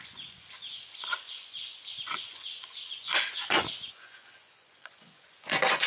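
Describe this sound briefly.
Large knife chopping galangal root on a wooden cutting board.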